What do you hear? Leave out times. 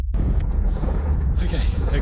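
Thunder rumbling.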